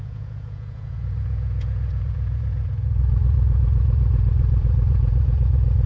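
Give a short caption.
Audi RS6 C8's twin-turbo V8 breathing through a Capristo stainless cat-back exhaust with valved rear silencers.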